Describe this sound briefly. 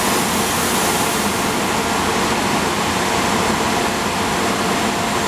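GE Silverliner IV electric commuter railcar standing at the platform with its onboard air-conditioning and equipment blowers running: a steady hum and whoosh.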